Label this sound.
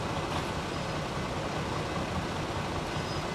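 siren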